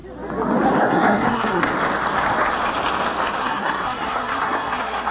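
Studio audience applauding a guest's introduction, swelling up within the first second and then holding steady, heard through the narrow, dull sound of a 1939 radio broadcast recording.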